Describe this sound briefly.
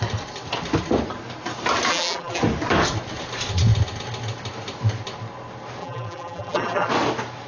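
Kitchenware clattering: scattered short knocks and clinks of metal utensils and pans handled near the carbon steel wok, about half a dozen, with a faint steady low hum beneath.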